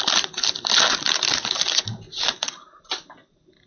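Foil wrapper of a 2023 Panini Select Football hobby pack torn open and crinkled by hand for about two seconds, followed by two short ticks.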